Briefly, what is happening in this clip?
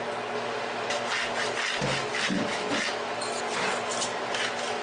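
Twist-top pepper and salt grinders.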